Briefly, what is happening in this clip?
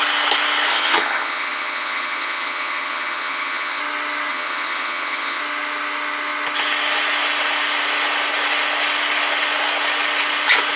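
Tap water running and splashing over a plastic cooling-fan filter as it is washed by hand in a sink, with a few sharp clicks.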